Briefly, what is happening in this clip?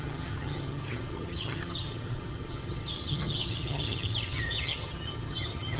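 Small birds chirping.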